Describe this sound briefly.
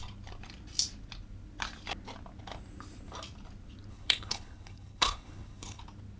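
Clicks, scrapes and small rattles of a 3D-printed plastic puzzle box being handled, its pins and buttons pushed, pulled and turned, coming in scattered bursts with gaps between.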